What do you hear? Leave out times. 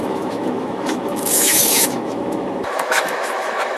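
Hook-and-loop strips and sanding discs being handled.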